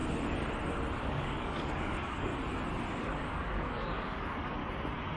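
Steady road traffic noise at a bus and taxi kerbside: engines of cars and buses running, with a low rumble.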